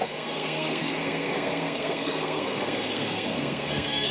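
Motorcycle running at road speed with heavy wind rush over the rider's microphone, its engine a steady low drone underneath. A brief high tone sounds near the end.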